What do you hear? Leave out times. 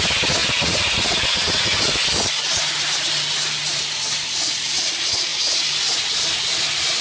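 BOPP tape slitting and rewinding machine running: a loud, steady hiss of tape film running over the rollers, with a low steady hum from the drive.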